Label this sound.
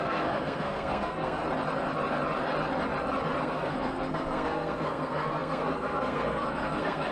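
gas torch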